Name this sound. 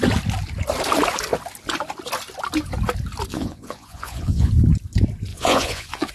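water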